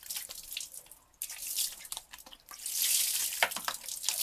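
Water running and splashing into a basin or sink, uneven, with a louder stretch a little past the middle.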